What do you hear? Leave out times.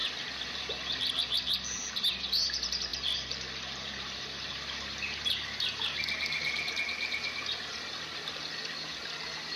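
Rocky mountain stream rushing over boulders, a steady hiss of water, with songbirds calling over it.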